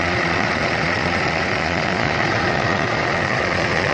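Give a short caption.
Fiat 640 tractor's diesel engine running steadily under load as it drives a thresher, mixed with the thresher's own mechanical din of drum and fan.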